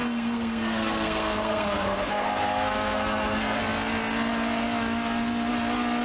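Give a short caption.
Toyota 2ZZ-GE four-cylinder engine with an aftermarket header and exhaust, heard from inside the MR2 Spyder's cabin, pulling hard at high revs on track.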